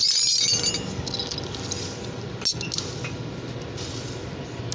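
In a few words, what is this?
metal ornaments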